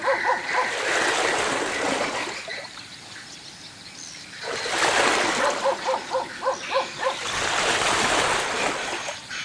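Water splashing and rushing against the river bank, swelling and easing. Over it come two quick runs of short, high yapping animal calls, about five a second.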